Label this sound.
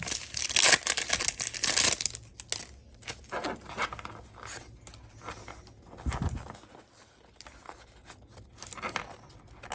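booster pack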